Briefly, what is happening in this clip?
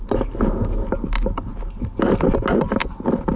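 Climbing rack of metal carabiners and cams clinking, knocking and scraping against the rock as the climber moves, in an irregular run of clicks and rubs.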